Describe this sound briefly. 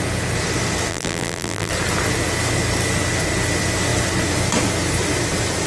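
Cubed potatoes sizzling steadily in oil in a nonstick frying pan, nearly cooked.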